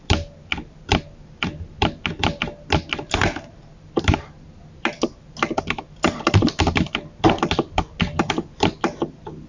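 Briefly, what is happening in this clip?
Typing on a compact 60% mechanical keyboard, its keystrokes giving a smooth "thock" and coming in uneven runs.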